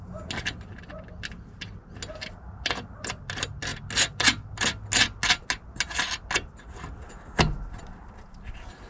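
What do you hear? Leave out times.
Small metal hardware clicking and clinking as a nut and bolt are fitted by hand to an aluminium Z mounting bracket on a solar panel's frame.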